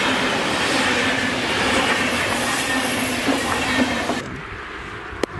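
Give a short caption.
Electric-locomotive-hauled Intercity train passing close by.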